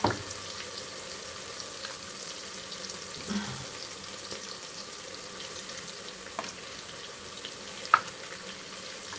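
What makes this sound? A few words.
frying onions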